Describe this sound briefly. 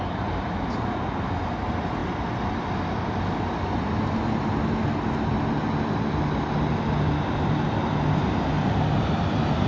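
A boat's engine running steadily with a low, even hum under a continuous rushing noise while the boat is under way.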